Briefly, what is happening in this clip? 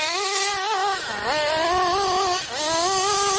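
GS Racing Storm Evo nitro RC buggy's 3.5 cc (.21) glow engine, running on 16% nitro fuel, revving up and down over and over as the car is driven hard, its pitch climbing with each burst of throttle and dropping off between.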